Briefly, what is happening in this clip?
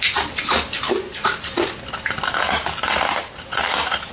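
A person biting into and chewing a block of packed crushed ice: rapid, continuous crunching and crackling, with a few louder bursts of crunching.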